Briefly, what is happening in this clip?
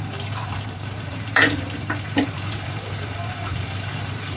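A spatula stirs and scrapes paneer, capsicum and onion in a frying masala gravy in a nonstick pan, with a soft sizzle and occasional knocks against the pan.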